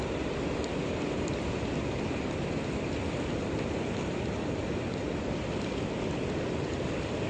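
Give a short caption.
Steady rush of sea surf washing over a rocky reef shore.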